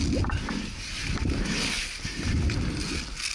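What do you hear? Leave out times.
Hurried footsteps crunching over dry leaves and twigs, with clothing and gear rustling and a few sharp knocks.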